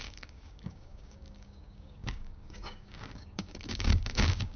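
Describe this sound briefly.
Serrated bread knife sawing through the hard, tough crust of a round sourdough loaf in repeated rasping strokes.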